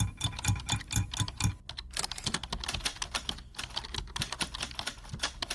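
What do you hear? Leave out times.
Silence.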